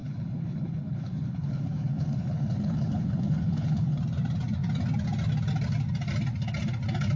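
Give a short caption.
Chevy 350 small-block V8 running loud and steady.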